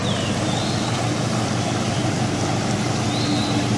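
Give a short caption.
Shallow stream trickling over stones, with a vehicle engine idling steadily underneath.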